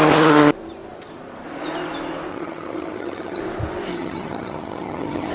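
A rally car's engine running hard as it passes close, cut off abruptly under a second in. A distant Subaru Impreza rally car's engine follows, faint and steady and slowly growing louder as it approaches on the gravel stage.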